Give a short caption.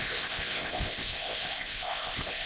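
Kitchen tap running into a rice cooker's inner pot in a stainless steel sink while a hand swirls the rice.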